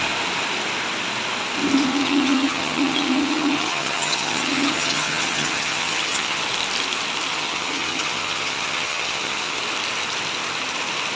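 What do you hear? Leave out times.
Steady rain falling on a street and roofs.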